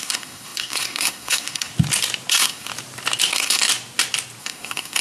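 Pyraminx puzzle being turned fast by hand: uneven plastic clicking of its layers and tips twisting, several clicks a second, with one dull thump about one and a half seconds in.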